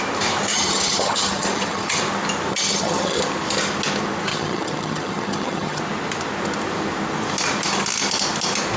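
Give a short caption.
Irregular light metallic clicks and jingles from a pair of forearm crutches and wrist bangles during walking on the crutches.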